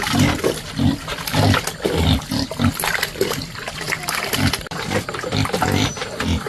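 Pigs grunting over and over, about two short grunts a second, over water running from a hose into a plastic bucket.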